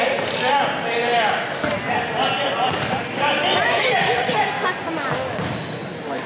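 Basketball being played on a hardwood gym floor: sneakers squeak in many short, high chirps and a ball bounces, amid players' and spectators' voices in the large hall.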